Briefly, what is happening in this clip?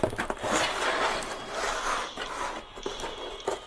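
Cardboard box flaps and plastic-bagged toy parts being handled, with rustling and crinkling and a few sharp taps.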